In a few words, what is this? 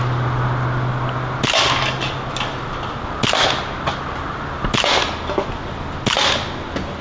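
BB pistol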